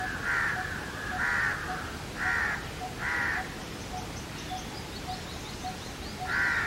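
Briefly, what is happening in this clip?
House crows cawing.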